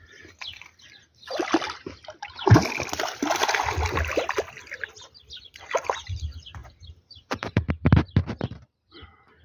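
A hooked small black bass thrashing and splashing at the water's surface in irregular bursts as it is reeled in. A quick run of sharp clicks and taps follows about three-quarters of the way through.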